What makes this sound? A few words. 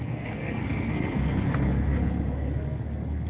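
car door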